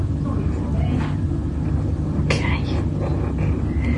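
A black fineliner pen drawing on a small paper tile: faint, short scratching strokes over a steady low room hum.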